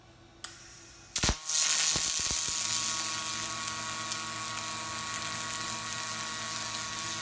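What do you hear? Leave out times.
Robotic pulsed MIG welding arc.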